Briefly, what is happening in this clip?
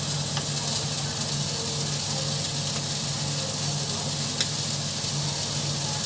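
Burger patties sizzling as they fry in a non-stick frying pan, a steady hiss.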